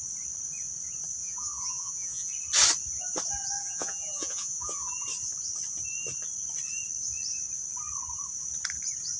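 Rural field ambience: a steady high-pitched insect drone throughout, with a short bird call repeating every couple of seconds and fainter chirps. A single sharp knock comes about two and a half seconds in.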